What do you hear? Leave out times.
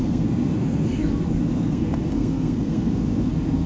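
Steady, loud cabin noise of a Boeing 737 jet airliner in flight, heard from a window seat: a constant low rumble of engines and airflow that stays even throughout.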